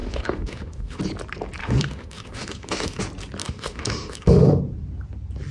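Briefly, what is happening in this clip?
A pug licking and smacking at soft food on a metal spoon: a quick, uneven run of wet mouth clicks.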